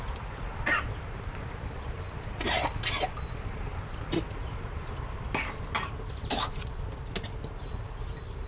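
Outdoor ambience: a steady low rumble with a handful of short, sharp sounds scattered through it.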